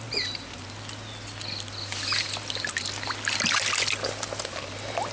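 Hands sloshing and splashing in shallow muddy water while groping for catfish, with a louder burst of splashing about three seconds in.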